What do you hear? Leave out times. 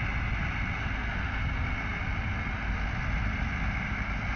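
Farm tractor engine running steadily while pulling a field implement.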